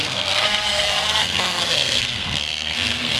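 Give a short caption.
Demolition derby car engines running loudly, one revving up and down several times over the steady run of the others.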